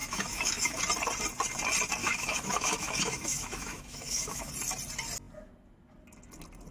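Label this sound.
spoon stirring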